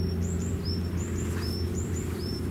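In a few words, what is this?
bird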